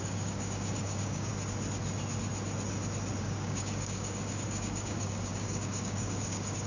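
A black coloured pencil scratching on paper in rapid back-and-forth shading strokes, with a single sharp tick a little past halfway.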